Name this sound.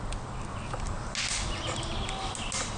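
pouring water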